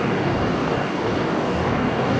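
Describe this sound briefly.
Steady rushing hiss, even and unchanging, with a faint short high note repeating at regular intervals.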